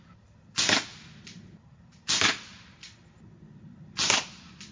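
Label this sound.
air rifle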